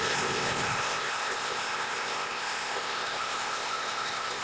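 Small battery-powered plastic White sewing machine running steadily at a very high speed, its little motor and needle mechanism going with an even mechanical whir.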